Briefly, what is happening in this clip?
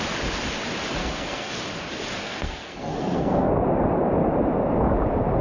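Rushing whitewater of a river rapid, picked up by a helmet-mounted action camera, with wind buffeting the microphone.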